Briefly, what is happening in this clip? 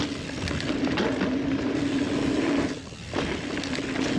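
Ibis Ripley mountain bike riding down a dirt singletrack. Tyres roll over dirt and roots with a steady buzzing hum, and the chain and frame clatter over bumps.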